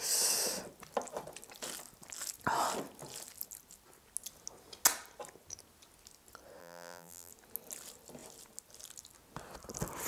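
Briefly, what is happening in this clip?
Close-miked sounds of eating pork trotters and rice by hand: chewing and biting with many sharp wet mouth clicks and a few louder noisy bursts. Fingers also mix rice on a metal plate.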